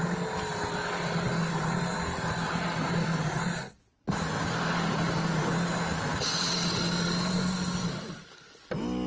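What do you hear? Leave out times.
Electric foot massager's motor running with a steady whirring hum as its kneading nodes turn, heard from inside the machine.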